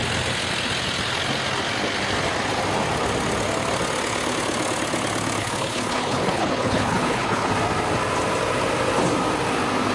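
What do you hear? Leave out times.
Vintage tractor engines running steadily as a convoy drives along a road.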